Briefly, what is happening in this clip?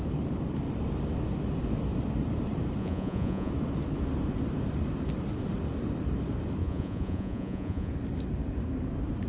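A steady low rumble of outdoor background noise, with faint light ticks on top.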